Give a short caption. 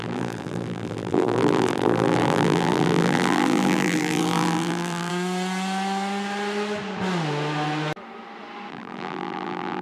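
Opel Astra rally car's engine revving hard as it accelerates, its pitch climbing and dropping back again and again through the gear changes.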